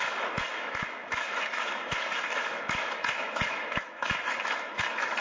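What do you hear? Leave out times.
A roomful of students applauding: many hands clapping at once, with single sharper claps standing out.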